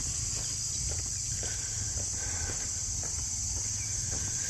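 Steady high-pitched drone of an insect chorus, such as crickets, over a low rumble on the microphone, with faint crunching footsteps on a gravel road.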